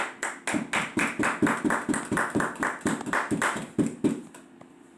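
Hands clapping close by, a steady run of sharp claps at about four a second lasting some four seconds, then stopping.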